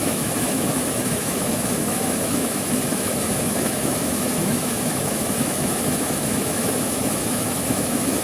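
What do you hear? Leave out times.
Small waterfall pouring into a shallow rocky pool: a steady rush of falling water.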